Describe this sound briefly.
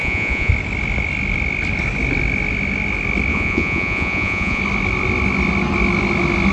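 A steady, high-pitched trilling chorus of calling frogs runs throughout.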